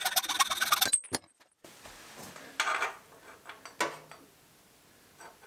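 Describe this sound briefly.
Hand hacksaw cutting through a steel exhaust pipe elbow clamped in a vise: two long spells of fast sawing strokes, with shorter strokes and scrapes between them.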